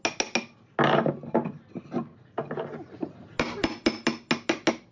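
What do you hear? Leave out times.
Woodworking tool sounds.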